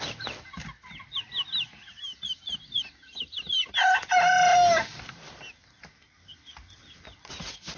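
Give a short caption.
Young chickens peeping and cheeping in short high notes.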